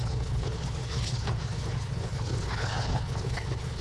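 An engine running steadily in the background, a low even rumble, with a few faint clicks over it.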